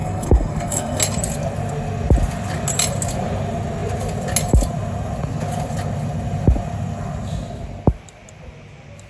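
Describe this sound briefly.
Coins being fed into a Nippon Signal push-button ticket machine.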